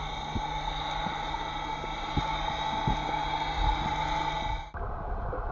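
Underwater sound heard through a camera housing: a steady motor hum with several constant tones, carried through the water, with scattered sharp clicks. About four and a half seconds in it cuts abruptly to a duller underwater hiss with crackling clicks.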